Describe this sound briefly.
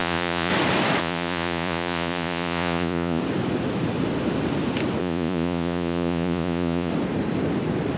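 River water roaring steadily.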